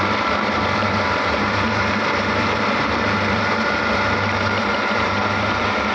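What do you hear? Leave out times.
Meat grinder running steadily as it grinds green chilies: a constant mechanical whir with a strong high tone over a low pulsing hum.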